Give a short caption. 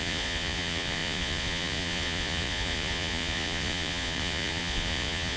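Steady rush of a fast mountain river running in spate, an even roar of water that does not change.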